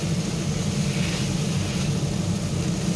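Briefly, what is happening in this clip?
Chicken pieces frying in spice paste in a wok, sizzling while a spatula stirs them, over a steady low roar.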